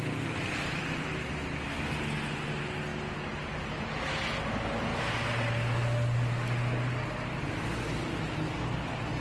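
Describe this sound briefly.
Road traffic: car engines running with a steady low hum and continuous road noise, with a few brief swells as vehicles go by.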